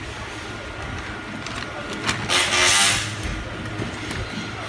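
Compressed air hissing out of a pneumatic clip tool in one burst of about a second, about two and a half seconds in, with sharp clicks just before it, over a steady low hum.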